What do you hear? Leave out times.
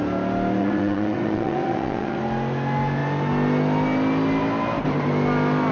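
Bentley Continental GT3's twin-turbo 4.0-litre V8 pulling hard on track, heard from inside the cockpit. Its pitch climbs steadily.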